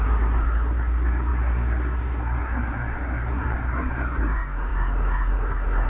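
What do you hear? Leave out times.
Street traffic on a wet road.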